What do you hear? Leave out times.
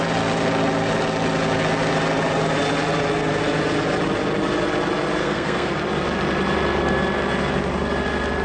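Bell CH-146 Griffon military helicopter, a twin-turbine Bell 412 type with a four-bladed main rotor, flying past overhead with a steady rotor and turbine drone.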